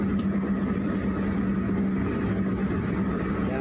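Steady drone of a car moving at highway speed, heard from inside the cabin: engine and tyre noise with a constant low hum, unchanging throughout.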